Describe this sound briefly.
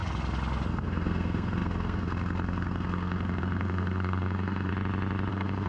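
Scania R650's V8 diesel engine running under way, a steady deep note with many overtones.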